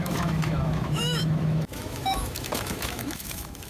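Steady low hum of store freezers, with a brief high-pitched vocal sound about a second in. The hum cuts off suddenly just under two seconds in, giving way to outdoor parking-lot noise with a single sharp click.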